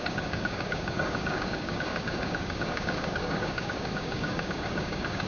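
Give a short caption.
Homemade fiddlehead cleaning machine running with its blower fan on: a steady mechanical hum and rumble with a fast, even rattle.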